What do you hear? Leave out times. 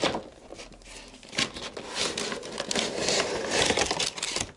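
Hands opening a cardboard toy box.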